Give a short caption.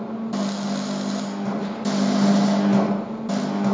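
MIG welder running beads on a steel boat stand: several bursts of crackling, buzzing arc.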